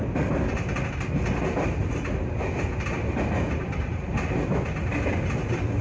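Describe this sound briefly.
Nankai 8300 series electric train running along the line, wheels clacking over rail joints.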